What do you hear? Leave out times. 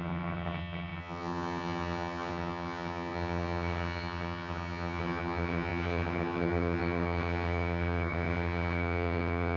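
Jet airliner engines running.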